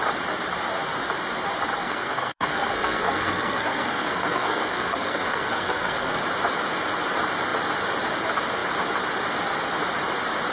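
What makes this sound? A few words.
rain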